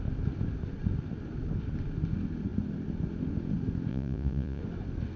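Wind buffeting the microphone outdoors: an uneven low rumble that rises and falls.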